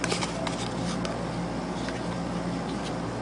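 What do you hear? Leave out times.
Unboxing handling noise from a small cardboard accessory box and the tissue paper wrapped around the item.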